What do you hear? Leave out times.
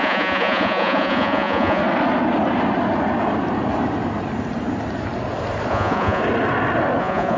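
Red Arrows BAE Hawk T1 jets flying past in a display, their Rolls-Royce Adour turbofans making a continuous jet noise that sweeps and wavers as they pass.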